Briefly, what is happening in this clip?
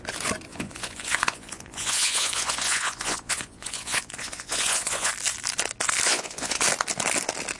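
Foil trading-card pack wrapper being crinkled and torn open by hand.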